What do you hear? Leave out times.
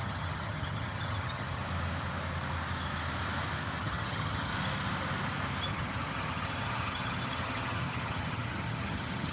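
Crawler bulldozer's diesel engine running steadily under load while the dozer pushes dirt.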